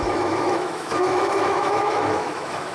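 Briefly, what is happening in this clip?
Bridgeport milling machine running with a steady mechanical hum.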